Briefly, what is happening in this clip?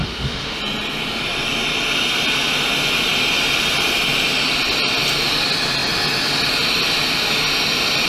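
Hot air from a rework station blowing a steady hiss onto solder paste on a new graphics-card power connector's pins, heating it to reflow.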